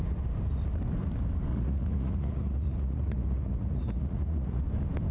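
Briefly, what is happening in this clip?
Strong wind buffeting the microphone as a heavy, steady low rumble, with a few brief knocks.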